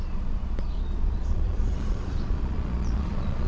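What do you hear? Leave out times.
A van driving, its engine a steady low drone under even road noise.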